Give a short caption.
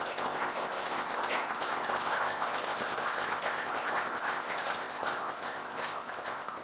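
Applause.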